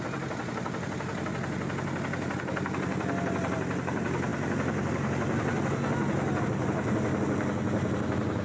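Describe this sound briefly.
Boeing CH-47 Chinook tandem-rotor helicopter flying low overhead: a steady, rapid rotor chop with engine noise, growing louder as it comes closer.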